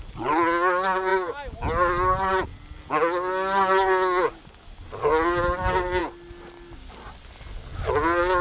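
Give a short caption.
A roped calf bawling.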